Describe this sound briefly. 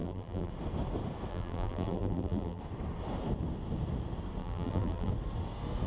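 Heavy wind buffeting on a helmet-mounted GoPro's microphone at road speed on a motorcycle, a dense rumbling rush that buries the engine.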